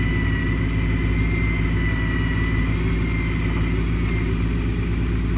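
Bucket truck's engine running steadily, powering the aerial lift, with a thin high whine over it that fades out about four and a half seconds in.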